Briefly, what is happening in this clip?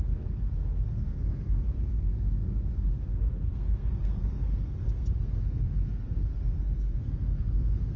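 Low, steady road and engine rumble heard inside a car driving slowly.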